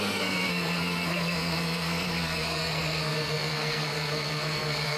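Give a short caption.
Milwaukee M18 Fuel 2904 brushless drill in first gear, running under a dynamometer's brake load. Its whine holds a steady pitch.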